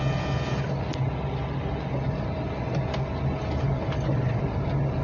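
Car driving slowly, heard from inside the cabin: a steady low engine and road rumble, with a few faint ticks.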